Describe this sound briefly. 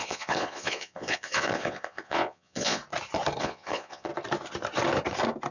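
A cardboard mailer box being torn open and unpacked by hand: an irregular run of tearing, rustling and crinkling noises with sharp scrapes and knocks.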